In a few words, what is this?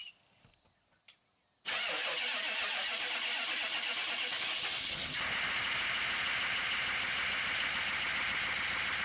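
truck engine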